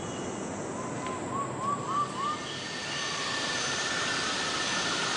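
Steady hiss of misty rainforest ambience, with a bird's faint quick run of about five short whistled notes, each rising and falling, about one and a half seconds in. The hiss swells a little from about halfway.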